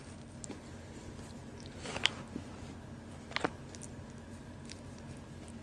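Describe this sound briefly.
Close-up handling noise: scattered sharp crackles and rustles, a few louder clicks among them, as a damp tissue is rubbed on a newborn kitten to stimulate it to relieve itself.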